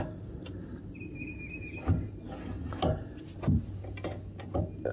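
A handful of light knocks and clicks as a brass pressure-washer pump is handled and shifted against the engine while it is lined up on the shaft, the strongest about two-thirds of the way in.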